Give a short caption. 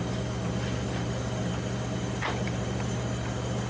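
Steady low hum of the rolled-ice-cream machine's refrigerated cold plate running. A few sharp taps and clicks come from a cardboard box being handled over the metal plate.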